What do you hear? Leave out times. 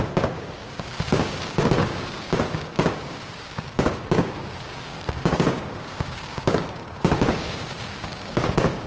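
Aerial fireworks display.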